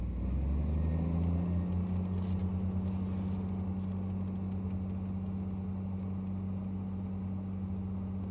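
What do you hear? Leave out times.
Heavy diesel engines of a Komatsu excavator and bulldozer running steadily.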